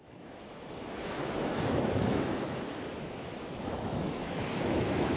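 Ocean surf washing in, a steady rush of waves that builds from quiet and swells twice, a few seconds apart.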